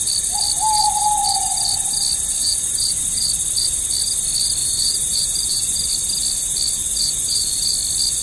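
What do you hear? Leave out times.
Night ambience of crickets chirping in a steady, pulsing chorus over a high insect hiss.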